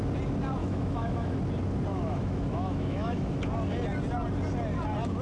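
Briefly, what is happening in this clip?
A jump plane's engine and propeller drone steadily and loudly inside the cabin.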